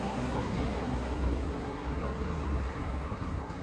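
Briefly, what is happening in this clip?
Road traffic on a city street: a steady rumble and hiss of passing cars.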